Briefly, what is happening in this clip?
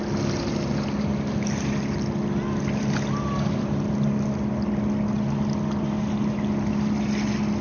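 Motorboat engine running as a large cabin cruiser passes at speed on the river, a steady low drone over the rush of water.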